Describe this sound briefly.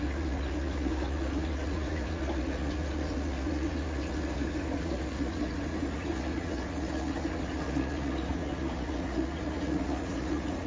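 Aquarium filtration running: a steady wash of moving water over a constant low hum.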